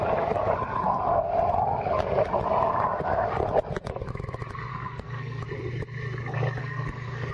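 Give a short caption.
Churning pond water splashing, heard in air.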